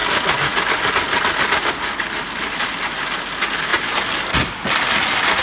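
Hands working a dry spice rub into a raw boneless lamb shoulder, a soft crackly rustle. About four and a half seconds in there is a knock, then louder plastic crinkling as the meat goes into a zip-lock bag.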